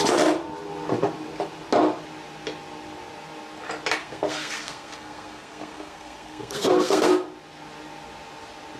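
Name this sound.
impact driver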